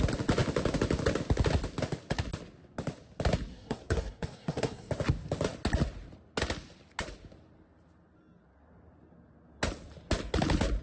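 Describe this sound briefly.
Kalashnikov-pattern assault rifles firing: first a dense spell of overlapping shots from several shooters.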